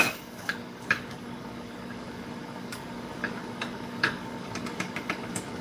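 Blended tomato-and-pepper stew cooking in a pot, giving a scatter of sharp pops and clicks, the loudest just after the start. A steady low hum runs underneath.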